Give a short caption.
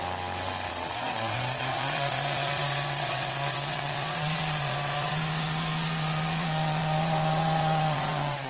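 Gasoline chainsaw carving into a wooden log in two bursts.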